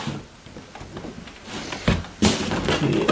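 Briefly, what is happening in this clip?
Cardboard box being handled and opened by hand: scattered knocks and thuds of the box and its flaps.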